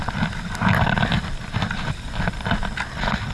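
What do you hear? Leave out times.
Water slapping and splashing against a stand-up paddleboard's nose as it moves through light chop, with paddle strokes in the water. There are uneven splashes throughout.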